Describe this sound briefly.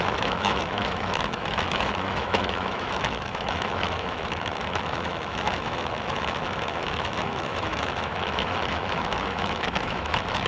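Motorized toy train running on plastic track, heard from a camera riding on one of its wagons: a steady whirring rattle of motor and wheels.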